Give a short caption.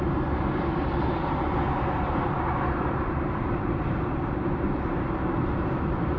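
Steady road noise inside a car cruising on a highway: tyre and engine rumble.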